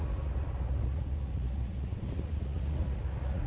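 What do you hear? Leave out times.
Boat engine running steadily with a low rumble as the vessel motors along, with wind noise on the microphone.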